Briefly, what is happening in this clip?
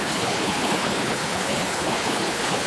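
Whitewater river rapids rushing: a loud, steady wash of moving water.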